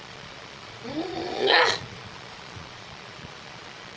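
A single cry of about a second, a yowling or wailing voice whose pitch bends upward and then breaks into a harsh, loud screech before cutting off.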